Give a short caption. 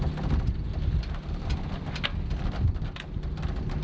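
Strong wind buffeting the microphone on a sailboat's deck, a heavy rumble with scattered clicks and knocks from the rigging.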